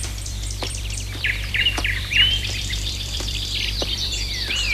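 Small birds chirping and twittering, many short overlapping chirps and whistles, over a faint steady low hum.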